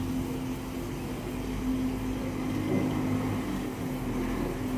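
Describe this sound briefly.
Steady machine hum and whir.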